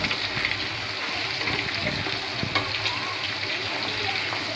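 Masala-coated prawns deep-frying in hot oil: a steady bubbling sizzle with fine crackles.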